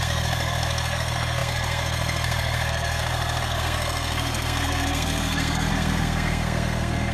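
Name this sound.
tractor engine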